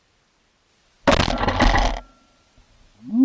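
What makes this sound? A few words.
shotgun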